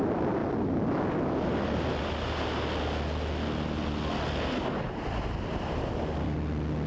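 Loud wind rushing over the camera microphone in skydiving freefall, a steady noisy roar. A steady low drone joins about halfway through.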